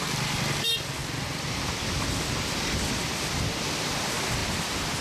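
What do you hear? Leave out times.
Surf breaking and washing up a sandy beach, with wind rumbling on the microphone.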